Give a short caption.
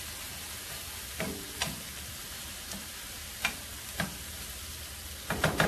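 Diced green bell pepper, onion and mushrooms sizzling in a non-stick frying pan as they are stirred with a spoon. The spoon knocks against the pan now and then.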